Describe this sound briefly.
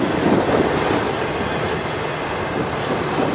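Intermodal freight train's container cars rolling slowly past on steel rails: a steady rumble of wheels.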